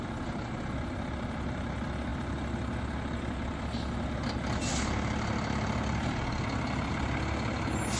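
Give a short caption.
Mack LR front-load garbage truck running steadily at low engine speed.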